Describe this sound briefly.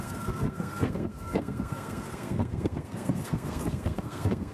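Gusty wind buffeting the microphone in uneven surges.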